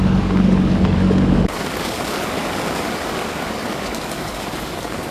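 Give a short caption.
A small outboard motor running steadily, pushing the boat along with water rushing at the hull.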